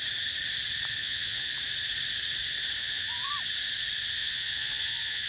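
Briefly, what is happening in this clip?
Steady, high-pitched drone of a forest insect chorus, unbroken and unchanging in level.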